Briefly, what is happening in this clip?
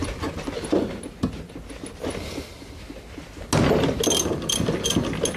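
Hand socket ratchet clicking in several separate runs of rapid clicks, as bolts on a motorcycle rear brake caliper are undone.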